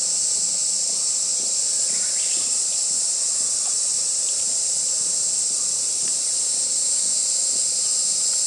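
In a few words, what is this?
insects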